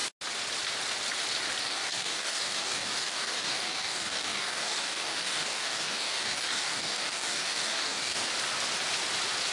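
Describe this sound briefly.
Heavy rain pouring down steadily, a dense even hiss, broken by three momentary dropouts where the recording is cut.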